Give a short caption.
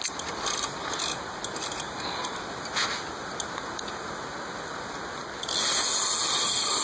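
Fishing reel ratchet clicking and scraping irregularly while a hooked sturgeon is played on the rod.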